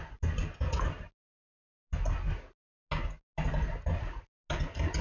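Computer keyboard keystrokes typing a shell command, in short runs of clicks broken by pauses of dead silence.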